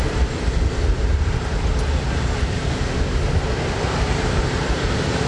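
Steady low rumble of aircraft and ground-equipment noise on an airfield apron, with wind buffeting the microphone.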